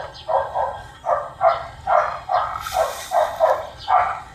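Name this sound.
dog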